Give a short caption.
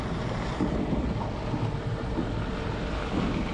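ROPA sugar beet cleaner-loader running beside the trailer: a loud, steady mechanical rumble with a faint hum, and wind buffeting the microphone.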